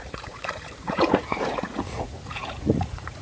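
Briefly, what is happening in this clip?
Hands digging and scooping in wet sandy mud, with irregular squelches and small sloshes of water.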